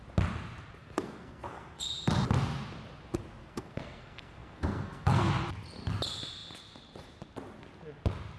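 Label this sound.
basketball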